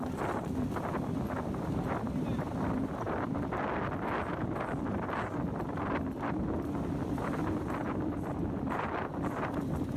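Wind buffeting the microphone, loud and rough, with irregular knocks and surf in the background.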